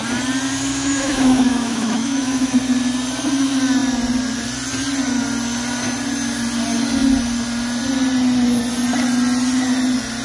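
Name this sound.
concrete vibrator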